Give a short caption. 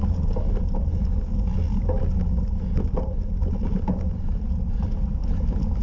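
Wind buffeting the microphone of an action camera riding on a cyclocross bike over rough grass, a loud steady deep rumble.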